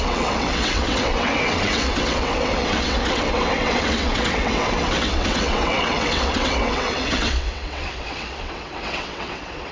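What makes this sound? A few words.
train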